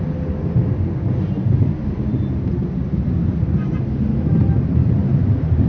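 Steady low rumble of a car and the surrounding road traffic, heard from inside the car's cabin.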